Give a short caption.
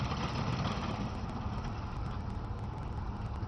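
Drum wood chipper running loud and steady while branches are fed in on its conveyor.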